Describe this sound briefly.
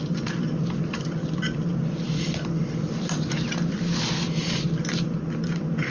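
Light plastic clicks and taps as a small FPV drone's frame and plastic prop guards are handled and fitted by hand, over a steady background hum.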